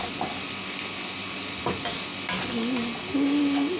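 Sliced peppers, onion and chili sizzling in a frying pan as a wooden spatula stirs them, with three sharp knocks of the spatula on the pan. A wavering low hum comes in near the end.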